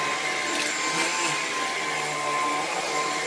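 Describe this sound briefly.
Lupe Pure Cordless stick vacuum running steadily with a high motor whine, its powered brush head pushed over carpet.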